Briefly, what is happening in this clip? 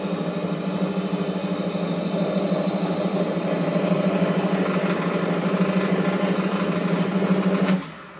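Quantum D17 Pro bench drill press, its 500 W single-phase motor and pulley drive running with a steady hum.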